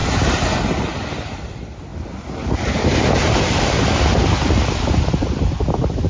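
Sea surf breaking and washing up a sandy shore, with wind buffeting the microphone. The wash eases briefly, then swells again about two and a half seconds in as a wave breaks close by.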